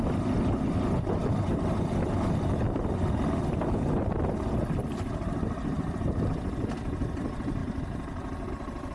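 Honda CB190R motorcycle's single-cylinder engine running while being ridden, with a fast, even low pulsing that grows gradually quieter over the second half.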